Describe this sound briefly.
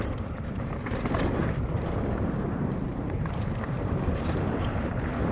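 Wind buffeting a GoPro Hero 6's microphone and tyre noise on a dirt trail as a Trek Stache hardtail mountain bike descends at speed: a loud, continuous rumble that drops away briefly several times.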